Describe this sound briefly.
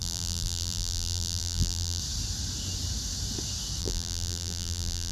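Cicadas calling in a steady high-pitched chorus, mixed with other insects.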